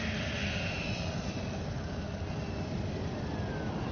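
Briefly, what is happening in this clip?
Gaui X4 radio-controlled helicopter's motor and rotor whining.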